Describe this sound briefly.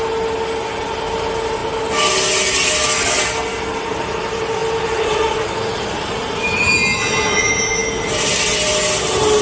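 Automatic toilet-paper log saw cutting machine running with a steady hum.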